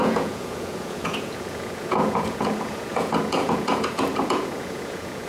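Screwdriver tightening an electrical receptacle's mounting screw into the outlet box: faint, irregular small metallic clicks and ticks, with a run of them in the middle.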